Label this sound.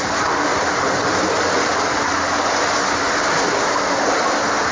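splashing water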